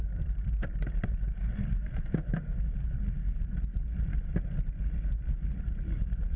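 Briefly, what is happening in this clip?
Trek Remedy 8 mountain bike riding dirt singletrack, heard through a GoPro mounted on the bike: a steady low rumble of tyres on the trail and wind.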